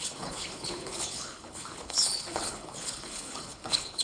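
Sports shoes shuffling and thudding on a wooden gym floor during a rally, with brief high shoe squeaks about two seconds in and a sharp knock near the end.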